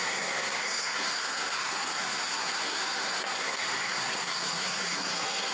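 Steady high-pitched drone of forest insects, with a single sharp click a little past the middle.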